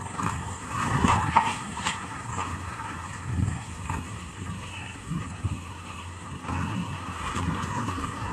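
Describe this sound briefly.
Farm tractor engine running steadily as it pulls a disc harrow through the field.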